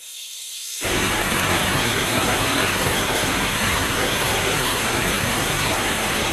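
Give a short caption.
Pressure cooker whistle: steam hissing steadily out under the weight valve of a United pressure cooker as it vents at full pressure.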